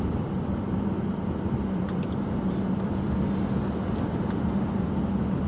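Steady running noise of a car heard from inside its cabin while driving: engine and tyre-on-road rumble with a constant low hum.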